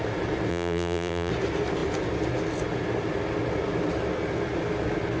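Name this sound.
appliance fan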